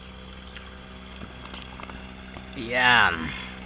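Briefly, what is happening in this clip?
A small engine running steadily.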